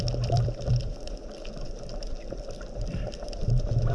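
Underwater sound picked up by a camera in a waterproof housing: a low rumble of moving water around the diver and gun, with a steady crackle of small clicks over it.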